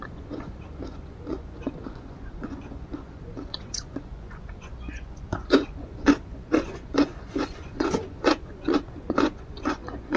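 Close-miked chewing: soft mouth clicks and smacks, faint at first, then coming about twice a second from about halfway through.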